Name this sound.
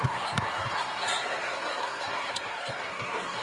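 basketball dribbling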